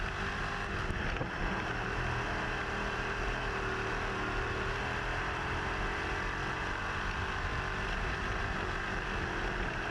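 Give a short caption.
Crate sprint car's GM 602 crate small-block V8 running hard at racing speed, heard from the open cockpit. It is loud and continuous, its pitch rising and falling a little through the laps.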